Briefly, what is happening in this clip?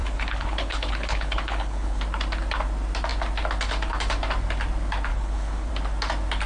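Typing on a computer keyboard.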